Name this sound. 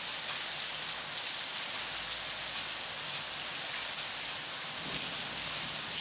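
rain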